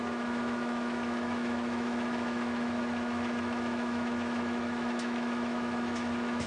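Cincinnati Milacron 220-8 centerless grinder running under power: a loud, steady hum with a few fainter steady tones above it, unchanging throughout.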